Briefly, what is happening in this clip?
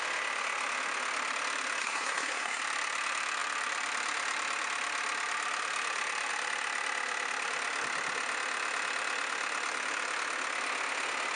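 Komatsu PC71-7 mini excavator's diesel engine running steadily.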